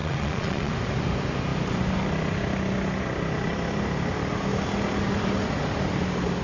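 A distant engine drones steadily over wind and background noise.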